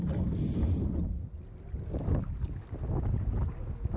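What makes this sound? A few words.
wind and water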